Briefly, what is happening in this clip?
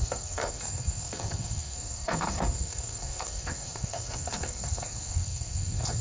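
Insects, such as crickets, chirring steadily at a high pitch outdoors, with a few soft clicks and knocks.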